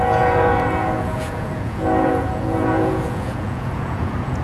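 Train horn sounding two long blasts, each a chord of several steady tones, with a short break between them.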